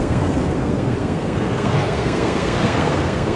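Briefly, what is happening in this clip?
Ocean surf.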